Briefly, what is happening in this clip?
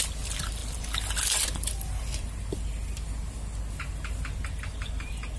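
Water sloshing and splashing in a metal wok as hands wash cut raw jackfruit pieces, with water trickling from a hand pump.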